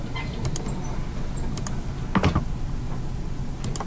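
A few sharp, separate clicks from someone operating a computer, the loudest about two and a half seconds in, over a steady low hum.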